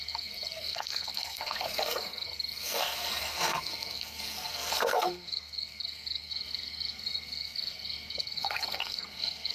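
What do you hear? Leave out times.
Water splashing and trickling, with rustling in wet grass, as a PVC pipe eel trap is handled in the flooded field.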